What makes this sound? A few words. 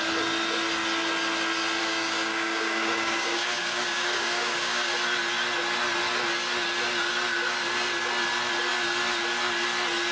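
car burnout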